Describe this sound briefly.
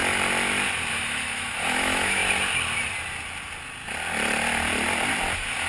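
Off-road motorcycle engine being ridden along a dirt trail, revving up and dropping back again and again as the rider works the throttle and gears, over a steady rushing hiss.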